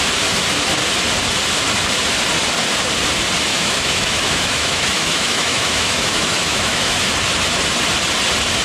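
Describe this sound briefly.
Tall waterfall plunging into a rock pool: a steady, unbroken rush of falling water.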